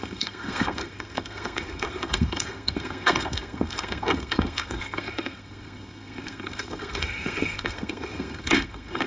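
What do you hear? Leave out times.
Scattered plastic clicks, knocks and rustling as a corrugated vacuum hose is worked out of its holder inside an Electrolux 502 upright's opened plastic body.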